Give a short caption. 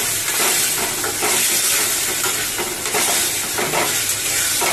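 A spatula stirring and scraping green-tomato chutney in a karahi on a gas flame, the chutney sizzling.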